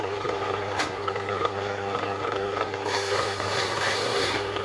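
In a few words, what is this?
drill press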